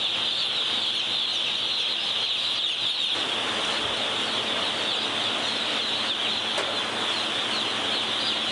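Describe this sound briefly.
Hundreds of day-old broiler chicks peeping all at once, a dense, unbroken chorus of high chirps.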